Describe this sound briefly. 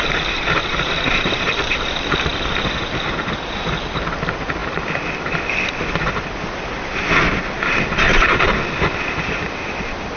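Steady wind noise on the microphone with water around a paddleboard at sea.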